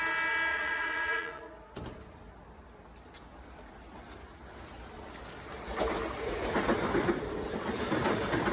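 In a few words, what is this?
train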